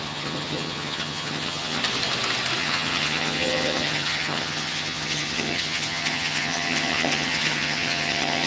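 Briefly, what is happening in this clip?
N-scale model train, a steam locomotive pulling passenger cars, running along the track: a steady, hissing whir of motor and wheels on rail.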